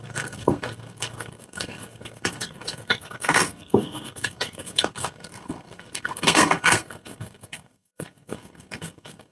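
Close-miked eating with the hands from stainless steel plates: chewing and mouth noises mixed with fingers working rice and curry against the plates, a run of small clicks and crackles with louder bursts about three and a half and six and a half seconds in.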